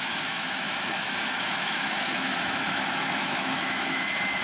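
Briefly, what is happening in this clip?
John Deere 6250R tractor working under load, pulling a Case IH LB436 HD large square baler through straw.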